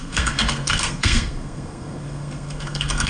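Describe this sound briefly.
Computer keyboard being typed on quietly in short scattered bursts of keystrokes.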